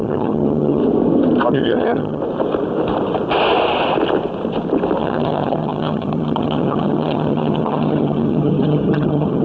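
Indistinct voices over a steady rushing background noise, with scattered sharp clicks.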